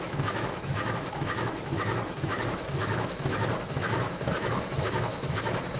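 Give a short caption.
Electric cigarette-tube filling machine running, its cam-driven mechanism clattering in a fast, even rhythm as the drum feeds empty tubes and fills them with tobacco.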